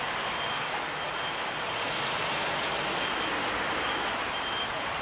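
City street traffic noise, a steady rushing hum of passing vehicles, with a thin high-pitched beep that sounds now and then.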